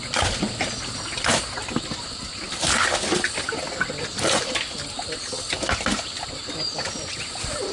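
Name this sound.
hoe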